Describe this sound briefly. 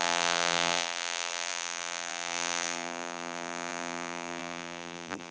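Car engine idling steadily.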